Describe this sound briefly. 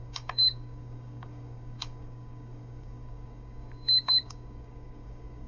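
Ethernet/USB cable tester giving short, high-pitched beeps as its button is pressed in manual mode to step the test from wire to wire, with sharp button clicks among them. A steady low hum runs underneath.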